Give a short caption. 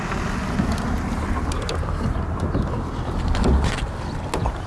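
Shoes and hands knocking against the rear steel ladder and roof of a vintage fire truck as a man climbs up and sits down: a run of sharp knocks and thumps.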